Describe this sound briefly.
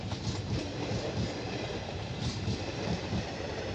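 Indian Railways passenger train running past at speed close by: a steady rumble of the coaches with the wheels clacking over the rail joints again and again.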